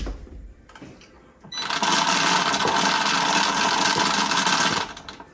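Automatic mahjong table's internal mechanism running: a steady mechanical rattle of tiles and motor that starts about two seconds in, lasts about three seconds and stops suddenly. Single clicks of mahjong tiles being set down come at the start and near the end.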